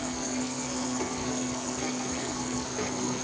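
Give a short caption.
2600 mm kitchen towel rewinding machine running: a steady mechanical rush with a high whine and a low hum.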